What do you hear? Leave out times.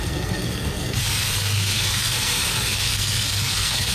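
Coated catfish pieces frying in oil in a pan on a propane camp stove.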